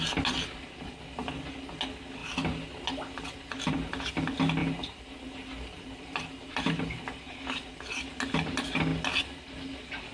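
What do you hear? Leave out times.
A spoon stirring thick melting chocolate in a stainless steel bowl, with irregular scrapes and light clinks against the metal.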